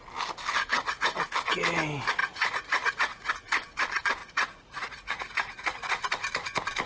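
Small steel trowel scraping and packing sand along the side of a steel linear drain channel, in quick repeated strokes of about five a second.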